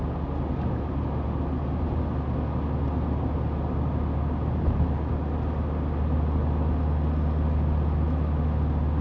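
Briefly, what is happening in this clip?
Mazda Roadster's four-cylinder engine and tyre noise while driving.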